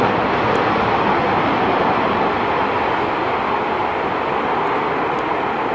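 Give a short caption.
Jet roar from T-38 Talon trainers' twin turbojet engines as a formation takes off, a steady rushing roar that slowly fades.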